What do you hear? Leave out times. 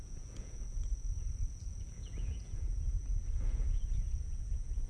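Wind rumbling on an outdoor action-camera microphone, with small clicks and rustles of hands handling a bluegill and fishing line, and a steady high-pitched whine in the background.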